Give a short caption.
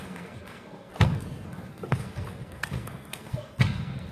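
Table tennis rally: sharp clicks of the celluloid ball off bats and table, two of them louder with a heavy thud beneath.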